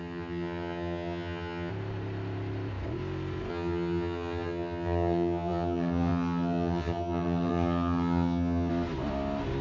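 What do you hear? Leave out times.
Ducati 748 SP's L-twin engine accelerating through the gears, its pitch climbing and dropping back at each upshift.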